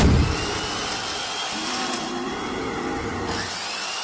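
Heavy impact right at the start, then a steady whirr of large power drills spinning.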